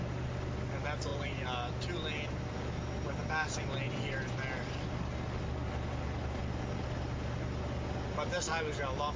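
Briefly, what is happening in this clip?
Semi truck's diesel engine running steadily at highway cruising speed, heard from inside the cab as an even low drone.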